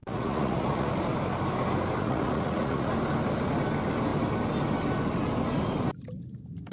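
Coach buses running in street traffic: a steady, loud engine and road din. It cuts off suddenly about five and a half seconds in.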